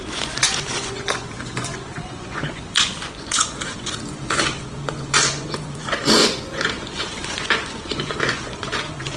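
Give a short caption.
Close-up mouth sounds of chewing crispy deep-fried pork larb balls coated in panko: wet smacks and small crunches throughout.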